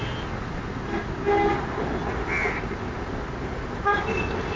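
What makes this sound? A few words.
car horn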